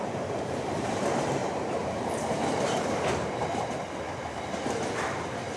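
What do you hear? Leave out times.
Container wagons of a long freight train rolling past: a steady rumble and clatter of steel wheels on the rails, with a few sharp clicks as the wheels pass over rail joints.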